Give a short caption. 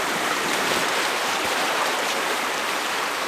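River rapids rushing steadily, with a few faint crackles from a wood campfire.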